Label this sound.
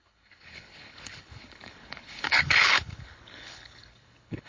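straw rustling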